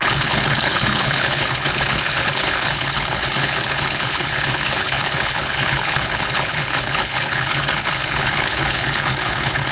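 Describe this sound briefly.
Knocks and clicks as the electric grinder is handled and plugged in.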